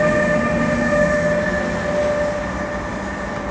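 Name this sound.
locomotive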